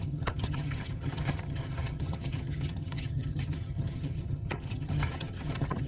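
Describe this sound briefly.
Hands squeezing and crumbling clumps of gritty charcoal dust: a continuous stream of dry crunching and crackling, with a few louder, sharper cracks as firmer lumps break. A steady low hum runs underneath.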